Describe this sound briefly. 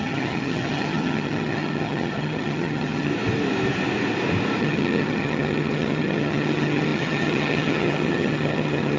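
A passenger train of ČD coaches pulling out and accelerating along the platform.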